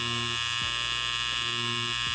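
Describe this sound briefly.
Hummingbird Bronc V1 wireless rotary tattoo pen, driven by its Maxon motor at about 9 volts, buzzing steadily as its liner needle pulls lines into practice silicone skin.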